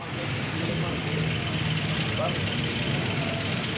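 A steady, even engine-like hum with faint voices in the background.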